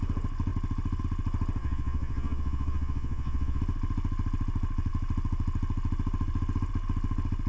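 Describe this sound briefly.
Motorcycle engine running steadily.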